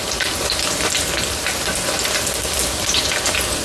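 Batter-coated dandelion flowers deep-frying in hot oil: a steady sizzle with many scattered small crackles and pops.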